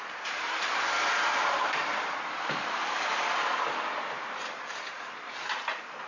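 A rushing noise swells and fades over a few seconds. Several sharp metallic clinks, two close together near the end, come as the metal oil bath air filter housing of a Land Rover Series is handled and set into place in the engine bay.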